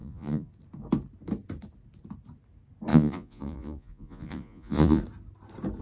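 Toy packaging handled by hand: scattered knocks and clicks of a box being turned over and worked at, the loudest about three seconds in.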